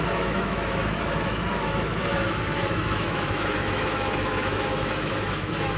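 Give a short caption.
Compact tractor's diesel engine running steadily as the tractor drives across a field, heard from the driver's seat.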